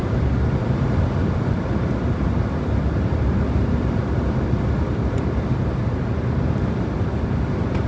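Car travelling along a highway: a steady low rumble of engine and tyre noise.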